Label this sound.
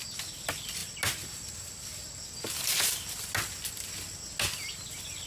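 blade chopping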